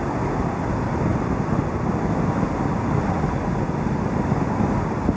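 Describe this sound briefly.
Steady road noise of a car driving at speed: tyre noise on asphalt and rushing wind, even throughout with no distinct engine note.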